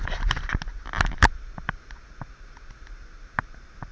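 Handling noise: a quick run of sharp clicks and knocks in the first second and a half, thinning to a few scattered clicks, over a steady hiss.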